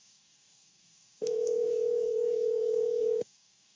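Telephone ringback tone on an outgoing call: one steady two-second ring tone, starting about one and a half seconds in and cutting off sharply. This is the line ringing at the called end before anyone picks up, heard over faint line hiss.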